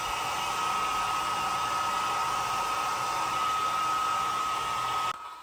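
Hand-held hair dryer blowing steadily, a hiss of air with a single high motor whine, cutting off abruptly about five seconds in.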